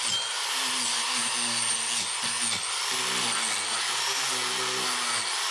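Handheld electric power tool cutting into wood, its high motor whine sagging and recovering several times as it bites.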